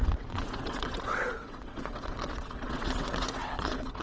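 Ibis Ripmo mountain bike rolling fast down loose, rocky dirt singletrack: tires crunching and rattling over the ground with rapid clicking from the drivetrain and freewheel, over a low wind rumble on the helmet-camera microphone. A bump thumps just after the start.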